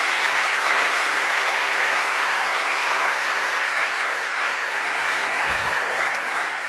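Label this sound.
applause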